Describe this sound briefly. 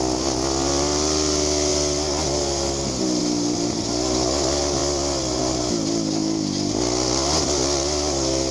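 Sport quad (ATV) engine running hard on a dirt road, its pitch rising and dropping repeatedly as the rider accelerates, shifts and backs off for bends, with a steady hiss over the top.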